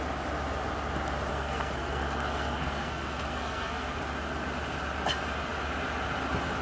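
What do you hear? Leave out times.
Steady outdoor background rumble and hiss, with faint voices in the background; no distinct hoof beats stand out.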